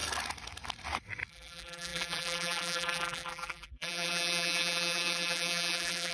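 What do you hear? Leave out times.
Plastic beads pouring and rattling against clear plastic cups, played backwards: a series of rattling swells that build up and stop abruptly, about eight of them with short pauses between.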